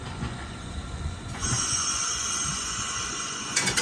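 Nankai 7100-series two-car electric train at a station, starting to pull away: a steady low rumble, a steady high whine that sets in about one and a half seconds in, and a few sharp clanks near the end.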